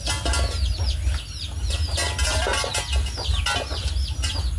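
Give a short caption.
Chickens clucking in the yard.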